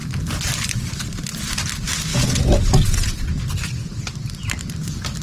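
Small twig fire crackling, with scattered sharp snaps and pops, over a low rumble. About halfway through, a louder low sound with a brief pitched cry rises and fades.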